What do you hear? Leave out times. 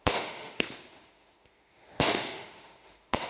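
200-gram consumer firework cakes firing: a dense, rapid barrage of shots and crackling for a little over half the time.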